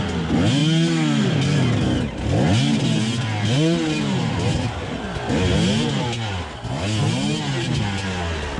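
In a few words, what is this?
motorcycle engine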